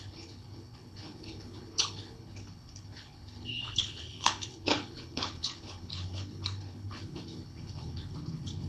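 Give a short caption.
Close-up sounds of someone eating by hand.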